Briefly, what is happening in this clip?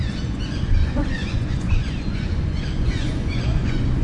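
Many short, high-pitched animal chirps, several of them sweeping downward, over a steady low rumble.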